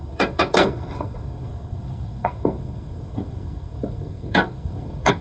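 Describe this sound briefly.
Metal pry tool clicking and tapping against the retaining clip and end fitting of a hood gas lift strut as the clip is worked loose. The clicks are sharp and irregular.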